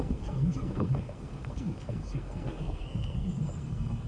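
Speech: a low voice talking inside the car, over a steady low hum of engine and road.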